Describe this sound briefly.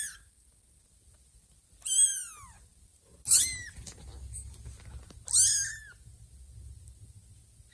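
Two-week-old kittens mewing.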